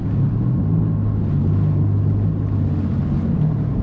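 Personal watercraft (jet ski) engine running steadily at low speed, a low even hum, with wind noise on the microphone and sea water.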